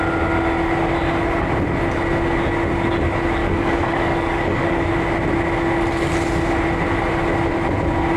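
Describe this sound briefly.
Seibu New 2000 series electric train (field-chopper control) heard from aboard a motor car while running: steady rolling noise with the whine of the traction motors and gears.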